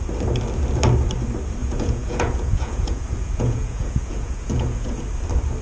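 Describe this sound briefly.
Manual can opener being cranked around a food can: a run of irregular small clicks.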